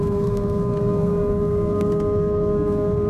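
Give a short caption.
V8 engines of a Ferrari 458 Italia and a tuned BMW M5 F10 in a roll race. They hold a steady note at cruising speed.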